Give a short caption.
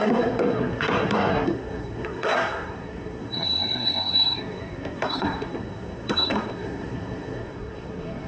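Electric rice cooker being loaded and set, with clunks and knocks from the inner pot and lid.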